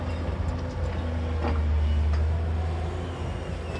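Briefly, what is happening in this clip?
JCB tracked excavator's diesel engine running under hydraulic load.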